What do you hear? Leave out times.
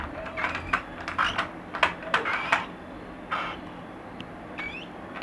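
Baby cockatiels giving short chirps that bend up and down in pitch, among frequent sharp clicks and taps as the birds move about the wire cage.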